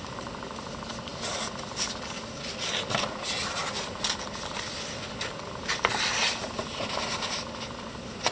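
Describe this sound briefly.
Paper pages of a Leuchtturm1917 hardcover sketchbook being turned and smoothed flat by hand: scattered rustles and swishes with small clicks, over a steady hiss.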